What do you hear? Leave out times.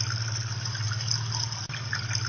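Pump running with a steady low hum, with water splashing and hissing over it.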